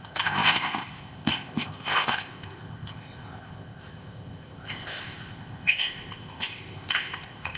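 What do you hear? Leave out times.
Metal parts and hand tools clinking and knocking as a power sprayer pump is bolted onto its steel mounting bracket with a wrench.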